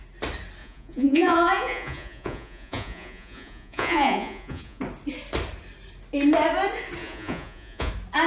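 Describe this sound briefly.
Burpees done on a tiled floor: sharp slaps and knocks of hands and trainers hitting the floor.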